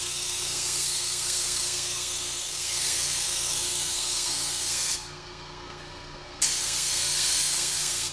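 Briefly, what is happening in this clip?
Gravity-feed spray gun hissing as it sprays silver lacquer base coat.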